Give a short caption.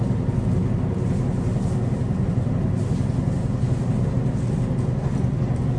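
Diesel engine of a JR Hokkaido KiHa 40 series railcar idling steadily while the railcar stands at a platform.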